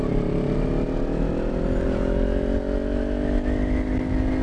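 Kawasaki Ninja 400's parallel-twin engine pulling under acceleration: its pitch drops at a gear change right at the start, then climbs steadily, with wind rush on the microphone underneath.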